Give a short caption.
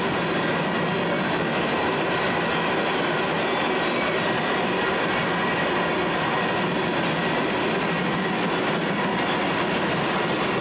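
Union Pacific freight train passing a grade crossing.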